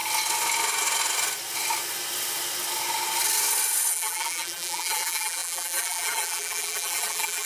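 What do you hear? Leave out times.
A turning tool cutting the spinning end face of a pear-wood vase on a wood lathe: a steady scraping hiss of the cut.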